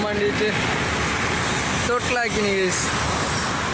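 Steady road traffic noise, with a man's voice coming in twice in short bursts.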